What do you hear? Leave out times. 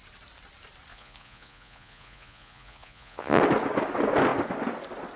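Thunder with rain.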